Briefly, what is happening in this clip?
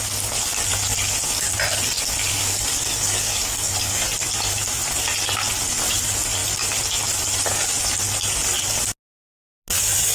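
Coated chicken pieces frying in hot oil in a pan: a steady sizzle with small scattered crackles.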